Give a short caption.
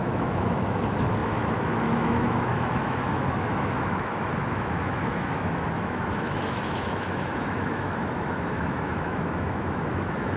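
Distant thunder rumbling steadily in a long, low roll, with no sharp crack.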